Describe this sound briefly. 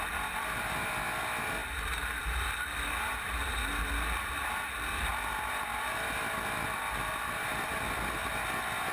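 Wingless dirt-track sprint car engine running hard at racing speed, heard onboard from the car itself.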